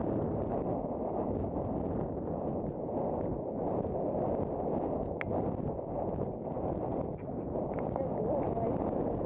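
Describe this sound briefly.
Wind buffeting a helmet-mounted camera's microphone while a horse canters and gallops, with the horse's hoofbeats underneath. The rush is steady and heavy.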